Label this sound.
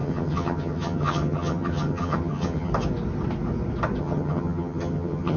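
screwdriver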